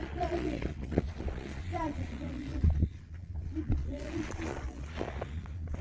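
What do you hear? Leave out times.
Footsteps walking through snow, irregular soft steps, with children's voices heard faintly in the background.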